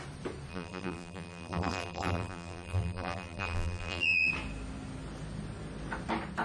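Knocks and clatter of a cordless drill and a plastic tray being picked up and handled on a wooden shelf, with a short high squeak about four seconds in.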